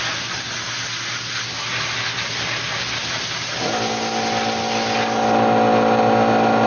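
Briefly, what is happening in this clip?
Compressed air hissing loudly from a blow gun as it blows dust out of a refrigerator's condenser coil.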